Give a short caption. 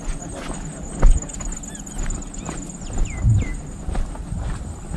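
Footsteps on a paved walkway heard from a body-worn action camera.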